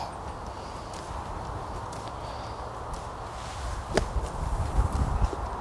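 A single crisp click of a golf club striking the ball on a short chip, about four seconds in, over a steady rumble of wind on the microphone.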